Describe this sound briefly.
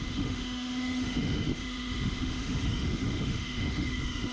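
Electric fishing reel's motor winding in line with a steady whine, reeling up a hooked fish.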